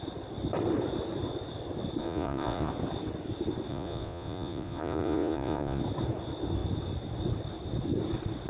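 Distant aerial fireworks shells bursting: about five booms, each trailing off in a rumbling echo, the loudest about four and a half seconds in and near the end.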